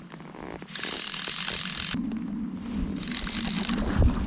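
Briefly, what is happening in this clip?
Fly reel's click-and-pawl ratchet buzzing in about ten spells.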